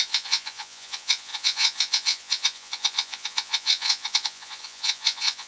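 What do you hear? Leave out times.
A mouse scrabbling at a plastic box-style live-catch mouse trap from inside it.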